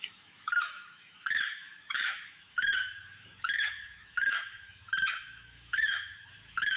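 Long-tailed macaque calling: a short, sharp call repeated about every three-quarters of a second, nine times, each ending in a quickly fading tail, over a faint steady high tone. It is a monkey lure call, a macaque calling to others of its troop.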